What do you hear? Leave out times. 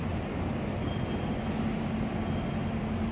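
Steady low rumble of heavy vehicle engines and street traffic.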